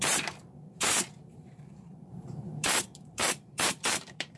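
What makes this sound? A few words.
air blow gun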